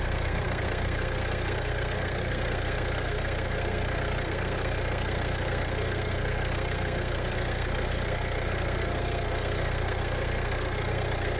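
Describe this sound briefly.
Four-cylinder diesel engine idling steadily.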